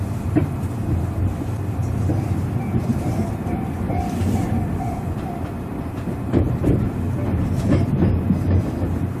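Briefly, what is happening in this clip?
Tobu 500 series Revaty electric train running, heard inside the passenger car: a steady low rumble of wheels on the track with a few short clicks over rail joints.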